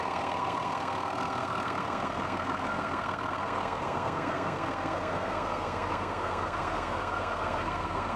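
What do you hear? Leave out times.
2004 New Holland TS115A tractor's diesel engine idling steadily.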